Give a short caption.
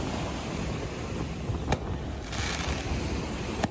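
Small ocean surf breaking and washing up the sand, with wind rumbling on the microphone.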